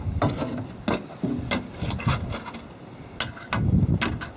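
A screwdriver and pliers working at the impeller hub of an opened water pump housing: irregular sharp metal clicks and taps, about a dozen of them.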